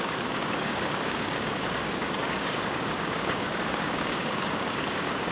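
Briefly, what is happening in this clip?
A B-25J Mitchell's two Wright R-2600 fourteen-cylinder radial engines running steadily at low power.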